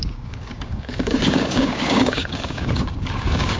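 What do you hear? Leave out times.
Clattering and rustling of objects being handled and rummaged through, with many short knocks and clinks over a rumbling background.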